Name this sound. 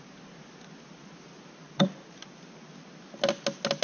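axe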